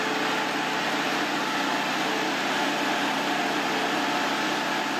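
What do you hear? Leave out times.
Steady engine drone of fire-service machinery running at the scene.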